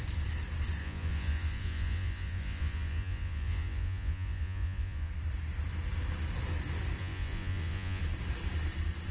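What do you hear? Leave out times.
2015 Ducati Multistrada's L-twin engine running under a heavy, steady wind rumble on the camera microphone while riding a winding road.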